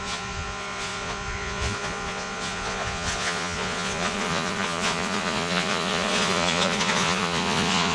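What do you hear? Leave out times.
Hydraulic plastic waste baler's power pack humming steadily.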